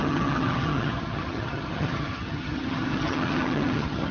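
Boat's outboard motors running steadily, a low drone with a faint higher whine, with wind and water noise around it.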